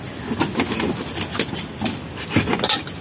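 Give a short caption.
Steady high-pitched chirring of crickets.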